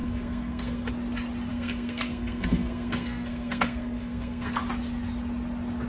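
Scattered light clicks and ticks as cut electric guitar strings are pulled from the tuning posts and handled, with one soft knock a little under halfway, over a steady low hum.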